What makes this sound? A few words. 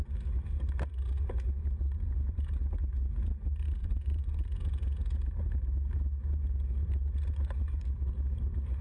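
wind noise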